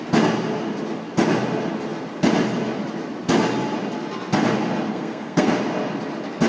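Pile driver's hammer striking a pile, about one blow a second. Each blow is a sharp bang followed by a ringing tail that fades until the next blow.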